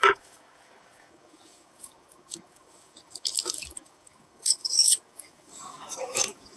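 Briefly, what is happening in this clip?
Scattered taps and clinks of ceramic dishes and cutlery on a table.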